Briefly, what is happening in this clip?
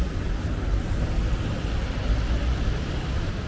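Steady city road-traffic noise.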